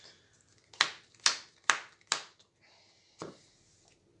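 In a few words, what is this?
playing cards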